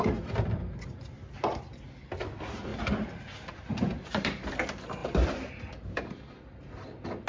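Handling noises around a water chiller: rustling and scattered knocks and clicks, with a heavier thump about five seconds in, and the chiller's fill cap being handled near the end.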